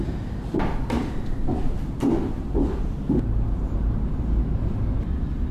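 A quick run of knocks and clatters from painting tools being handled on a wooden desk, about half a second in and lasting a couple of seconds, as one brush is put down and another picked up.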